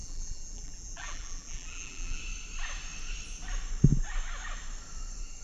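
Amazon rainforest soundscape: a steady high-pitched insect drone, with four or so animal calls that fall in pitch spread through it and one short low sound just past the middle.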